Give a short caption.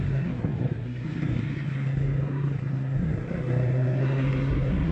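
Polaris Sportsman 570 ATV's single-cylinder engine running as the quad is ridden over rough field tracks.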